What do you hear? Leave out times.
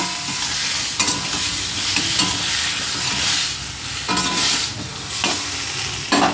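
Tomato pieces sizzling in hot oil with mustard seeds in a kadai as they are stirred, with a utensil knocking and scraping against the pan several times.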